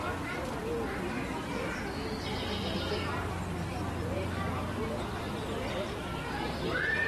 Fürstenweg, Salzburg, Österreich - Hellbrunner Park
Hellbrunner Park. Am Spielplatz.